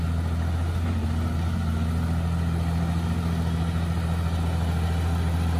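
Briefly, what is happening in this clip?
Komatsu bulldozer's diesel engine running steadily under load.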